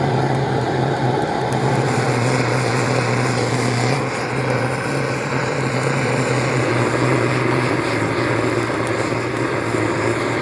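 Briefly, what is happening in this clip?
Crickets chirping in fast trills.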